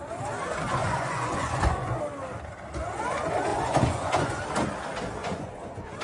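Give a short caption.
1/24-scale Wolf MCS-M slot car's small electric motor whining as it laps the track, the pitch rising and falling again and again with the throttle, along with sharp clicks.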